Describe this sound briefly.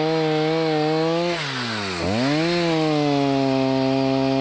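Chainsaw running at high revs, its engine note rising and sagging again and again as it is worked through wood.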